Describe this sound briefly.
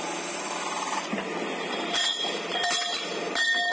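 Double-head pipe chamfering machine running.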